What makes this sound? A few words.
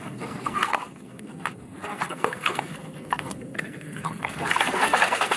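water splashing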